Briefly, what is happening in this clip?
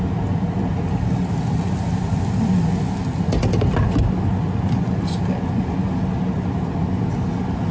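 Covered pot of bitter melon and egg cooking on a gas burner turned up high: a steady hum and hiss of the flame and simmering pan.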